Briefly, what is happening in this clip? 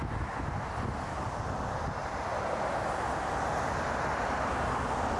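Road traffic passing.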